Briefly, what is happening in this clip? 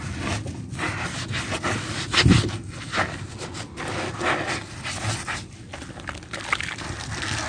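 A soapy sponge being dipped in a bucket of water and scrubbed and squeezed against a scooter's underside: irregular wet squishing and sloshing.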